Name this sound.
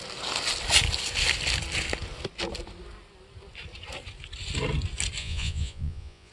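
honey bee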